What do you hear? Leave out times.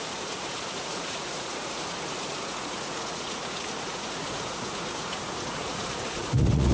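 Heavy rain falling steadily, with thunder.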